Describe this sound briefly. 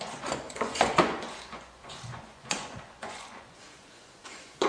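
Irregular clicks, clunks and rattles of hand tools and plastic and metal car parts being worked loose at the front corner of a car, around the headlight and wheel arch.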